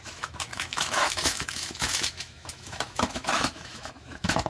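A cardboard trading-card hanger box being torn open by hand and the wrapped stack of cards pulled out: an irregular run of crackles and rips of cardboard and plastic wrapper, with a few louder snaps near the end.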